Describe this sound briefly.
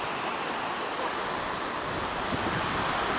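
Ocean surf washing onto the beach, a steady rushing noise.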